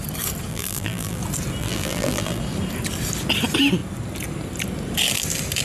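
Close-miked eating sounds of bakso meatballs in chili sauce: chewing, wet smacks and sharp clicks, with a fork scraping and clicking as a chunk of the jumbo meatball is cut off.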